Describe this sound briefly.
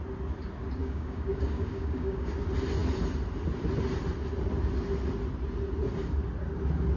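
Osaka Metro 30000 series subway train running in the tunnel, heard from the front.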